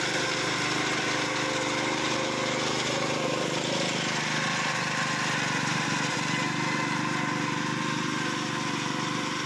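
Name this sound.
paddy reaper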